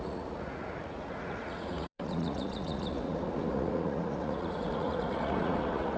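Steady outdoor background rumble that builds louder through the second half. It cuts out abruptly for an instant, and just after comes a short, quick run of high chirps.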